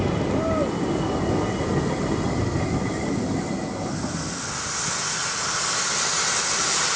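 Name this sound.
steam train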